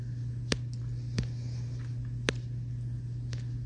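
A steady low hum with four short, sharp clicks at uneven intervals.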